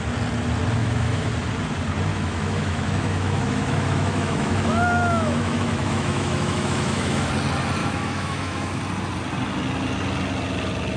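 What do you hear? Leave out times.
Several monster trucks' engines running loudly as the trucks drive on a dirt track.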